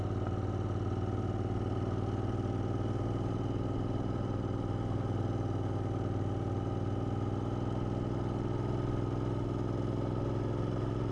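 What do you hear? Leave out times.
Royal Enfield Interceptor 650's parallel-twin engine under way, heard from the rider's helmet camera, its note climbing slowly as it pulls.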